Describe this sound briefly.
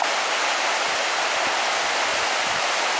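Shallow river rushing steadily over a bed of pebbles and boulders.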